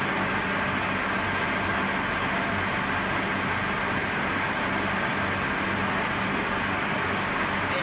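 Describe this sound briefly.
Hot oil sizzling steadily as snack pellets deep-fry and puff up in a wire basket, over a steady low hum.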